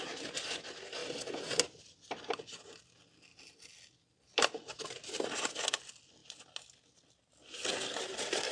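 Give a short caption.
Blue painter's tape peeling off the cylinder head and shop towels rustling and crumpling as they are folded up, in uneven bursts with a couple of short pauses.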